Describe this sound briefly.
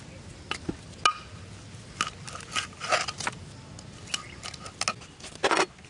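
Scattered soft clicks and snaps of raw quail being handled and cleaned by hand.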